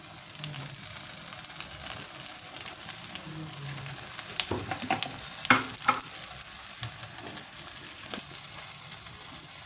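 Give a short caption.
Egg omelette sizzling steadily in hot oil in a non-stick wok.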